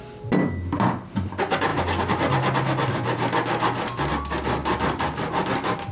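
Lemon being zested on a plastic hand grater: rapid, even rasping strokes of the rind across the grating blade. Two sharp knocks come just before the grating starts.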